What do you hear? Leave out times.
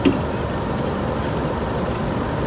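Steady low rumble of a running vehicle.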